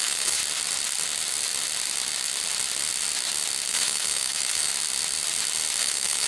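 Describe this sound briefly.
Ruhmkorff induction coil running, its high-voltage spark discharging across the electrode gap over a glass plate in a steady, loud buzz.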